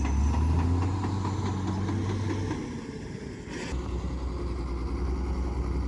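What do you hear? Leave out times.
Heavy diesel dump truck engine revving hard in several long pulls, its pitch rising and falling.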